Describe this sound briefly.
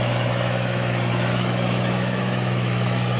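An engine or motor running steadily.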